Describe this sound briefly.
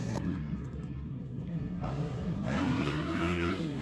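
Dirt bike engine revving hard on a motocross track, its pitch climbing and dropping with throttle and gear changes as the bike rides past.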